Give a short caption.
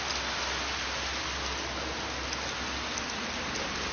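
Steady rain falling, an even hiss dotted with the small ticks of individual drops, swelling slightly a few times.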